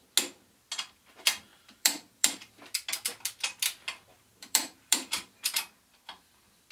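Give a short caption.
Long torque wrench clicking as it tightens the 5/8-inch carrier cap bolts on a Ford 9-inch third member's cast case: sharp metallic clicks in irregular clusters, with a few louder single clicks.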